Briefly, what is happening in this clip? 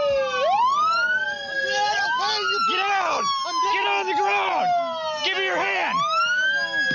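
Sheriff's patrol car sirens wailing. Each sweep rises quickly.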